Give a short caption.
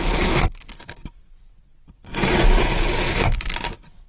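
Packed kinetic sand being sliced with a plastic blade.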